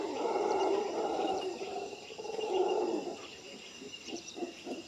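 A large wild animal growls loudly for about three seconds, then makes a run of short rhythmic grunts, about four a second.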